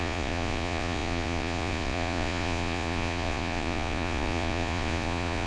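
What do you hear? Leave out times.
Hastings diesel-electric multiple unit 1001's English Electric diesel engine idling at the platform, a loud, steady drone.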